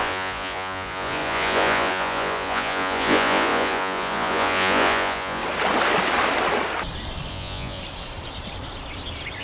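Rushing water, a stream or small waves on a shore, swelling and fading about every second and a half. About seven seconds in it gives way to quieter outdoor background with small birds chirping.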